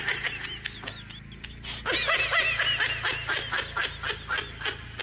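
Laughter in two bouts of quick, repeated ha-ha pulses. The first fades out after about a second and a half; the second, louder one starts about two seconds in and cuts off suddenly near the end.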